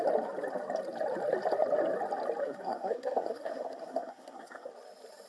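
Scuba diver's exhaled bubbles burbling and crackling past the underwater camera housing for about four and a half seconds, then fading.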